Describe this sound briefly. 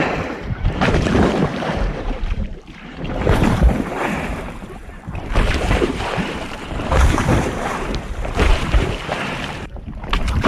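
Sea kayak being paddled with a Lendal paddle.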